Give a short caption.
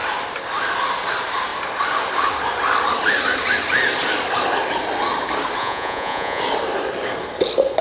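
A 1/16-scale brushless RC drift car being driven and slid around a smooth concrete floor. The small electric motor whines, wavering up and down with the throttle, over a steady scrubbing hiss of the drift tyres.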